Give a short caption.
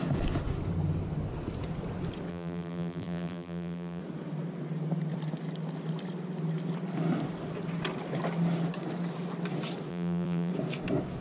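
Harbour water lapping against breakwater rocks under a steady low engine drone from a boat on the water.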